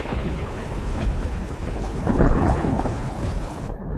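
Thunder rumbling over steady rain, the rumble swelling loudest a little past halfway.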